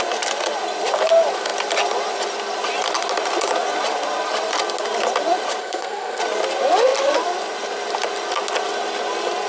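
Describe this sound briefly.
Handling of cut sheet pieces on a cutting mat: a steady scatter of clicks, taps and light slaps as pieces are picked up, shuffled and stacked. A faint steady hum runs underneath.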